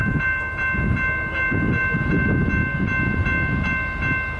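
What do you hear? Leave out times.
Norfolk Southern diesel freight locomotive's multi-chime air horn sounding one long steady blast, over the low rumble of the approaching train.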